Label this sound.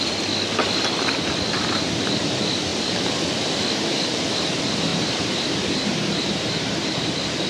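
cricket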